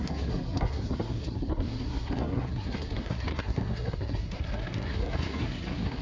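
Wind buffeting the microphone of a POV camera on a mountain bike descending fast downhill, over a steady low rumble, with frequent small clicks and rattles from the bike.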